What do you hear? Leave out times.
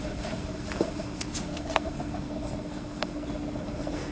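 Books being handled: a few soft clicks and taps as books are held and one is pulled from a shelf, over a steady low hum and a faint rapid ticking.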